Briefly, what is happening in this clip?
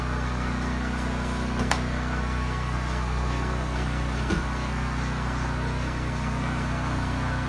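Steady low mechanical hum of running machinery, with a buzzing pitch that holds even throughout.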